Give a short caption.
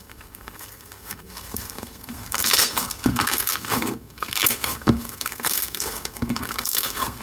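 Hand-played pink shampoo slime that has not yet cleared, being stretched, folded and squished.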